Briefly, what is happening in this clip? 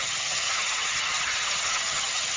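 Chicken pieces frying over high heat in hot oil in a non-stick frying pan, sizzling steadily.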